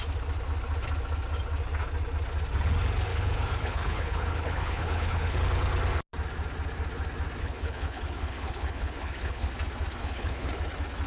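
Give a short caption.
Torpedo 45 tractor's air-cooled diesel engine working under load, pulling a two-furrow plough through dry ground, heard from inside the cab.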